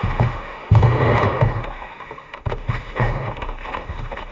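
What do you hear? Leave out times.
Double-bladed kayak paddle dipping and splashing in calm water, close to the boat.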